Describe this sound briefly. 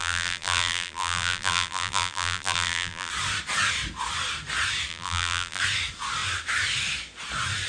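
Sticky lint roller rolled back and forth across a table surface.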